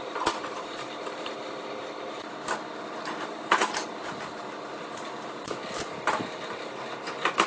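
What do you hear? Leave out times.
Stick (arc) welding on square steel tubing.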